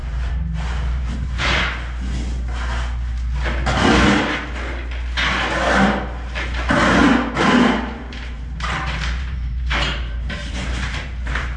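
Trowel scraping and spreading damp sand-cement mortar on a floor in repeated gritty strokes, loudest from about three and a half to seven and a half seconds in. A steady low hum runs underneath.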